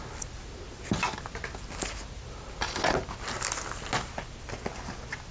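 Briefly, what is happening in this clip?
DVD cases and other items being handled and rummaged through: scattered light clicks and knocks at irregular intervals.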